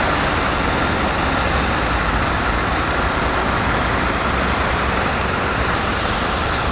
Pedestrian crossing, Szczecin, Poland - Pedestrian crossing, Szczecn, Poland
A pedestrian crossing.
22 September 2010, 18:16